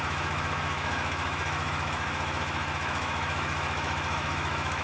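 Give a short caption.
Lifan 15 hp single-cylinder petrol engine of a homemade mini front loader idling steadily just after being started, with no revving.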